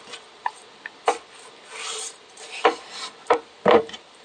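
Fingers rubbing cracked pepper and salt into raw chicken breasts on a ceramic plate: a handful of faint, scattered rubbing and patting sounds, the loudest near the end.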